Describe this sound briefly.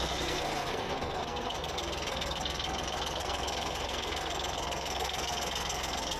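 Engine of a pompong, a small wooden motorboat, running steadily while the boat is under way.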